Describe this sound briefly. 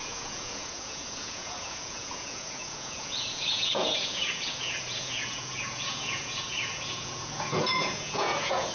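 Outdoor garden ambience of birds calling over a steady high-pitched insect drone.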